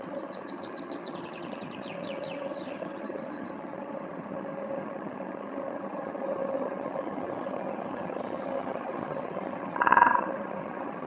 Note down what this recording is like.
A Wonderful afternoon in the Ohrberg Park today and birds singing in their spring style. Many birds were in the park showing us their hapiness, so I was there to document ed them with my recorder. Tascam DR100-MKIII Handheld Recorder, MikroUSI Omni directional Stereo Matched Microphones